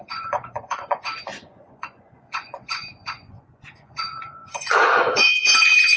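Small steel fasteners and the access cover on a tractor engine's front timing cover clinking as they are worked loose by hand: a run of short, ringing metal clicks. A louder clatter of ringing metal about five seconds in lasts a little over a second.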